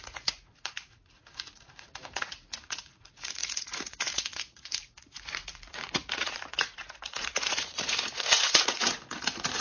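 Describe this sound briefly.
Plastic packaging crinkling and rustling in the hands: a poly mailer bag and small zip-lock bags being opened and handled, in irregular bursts with short pauses.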